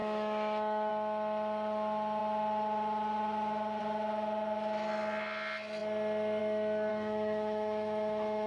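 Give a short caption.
A Warrior thickness planer running with a steady, many-pitched whine and hum.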